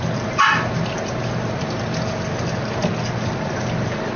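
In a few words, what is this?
faucet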